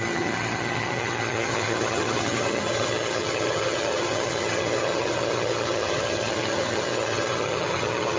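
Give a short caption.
Gas-powered backpack leaf blower running steadily at working throttle, its engine drone mixed with air rushing from the blower tube.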